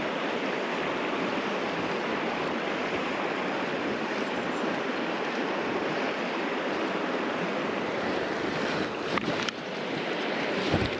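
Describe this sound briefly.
River water running steadily over a shallow, stony bed.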